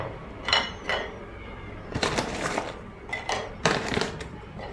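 Crisp fried papdi wafers being laid one by one onto a plate, giving light clicks and scrapes of crisp on crisp and plate in several short clusters.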